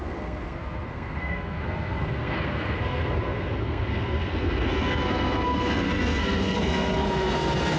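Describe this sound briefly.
Twin Rolls-Royce Trent 1000 turbofans of a British Airways Boeing 787 at takeoff power, climbing out overhead.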